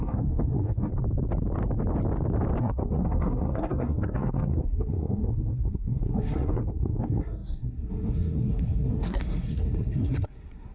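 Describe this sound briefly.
Strong wind buffeting the microphone.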